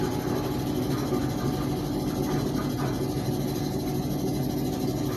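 AEG Lavalux twin-tub washing machine running its pulsator: the motor spins the perforated disc in the base of the washtub with a steady hum.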